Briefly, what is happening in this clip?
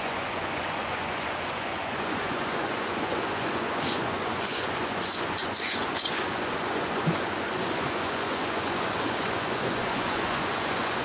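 Fast-flowing river running steadily.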